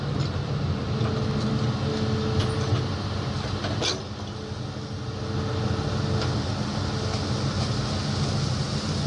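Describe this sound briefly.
Hitachi Zaxis 210F amphibious excavator's diesel engine running under load as it digs, with a whine that comes and goes over the engine.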